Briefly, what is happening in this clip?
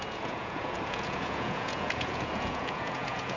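Fireground noise at a burning house.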